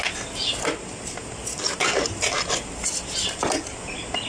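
Small metal hand trowel scooping potting mix and pushing it into a cut plastic-bottle planter: about ten light scrapes and taps at an uneven pace.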